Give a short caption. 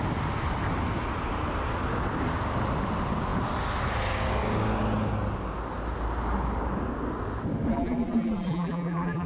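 Road traffic noise heard from a moving bicycle, with wind rushing over the microphone.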